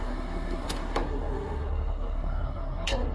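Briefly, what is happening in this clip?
Heavy rotator tow truck's diesel engine running steadily at a low rumble, with a few sharp clicks or knocks.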